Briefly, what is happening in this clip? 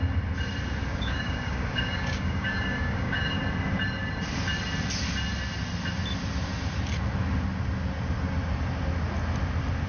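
Amtrak GE Genesis diesel-electric locomotive running steadily as it leads a passenger train past, with a loud low drone from the locomotive and noise from the wheels and rails.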